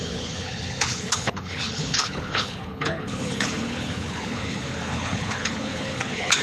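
Metal spatula scraping and clacking on a flat steel griddle while egg is worked across it: a run of short sharp scrapes in the first half and one more near the end, over a steady background rumble with voices.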